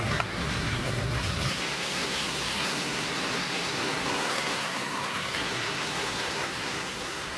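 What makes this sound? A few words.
road traffic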